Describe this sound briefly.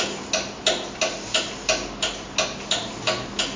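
18th-century Jaquet-Droz 'Zappler' table clock.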